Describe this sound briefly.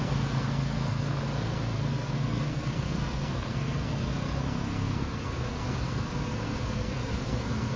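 Quad bike (ATV) engines running steadily close by as a line of ATVs drives through a muddy water crossing.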